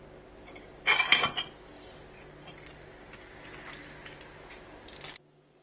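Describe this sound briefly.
Tableware clattering.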